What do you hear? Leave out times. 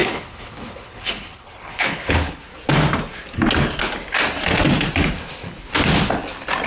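A rapid, irregular series of hard knocks and thuds.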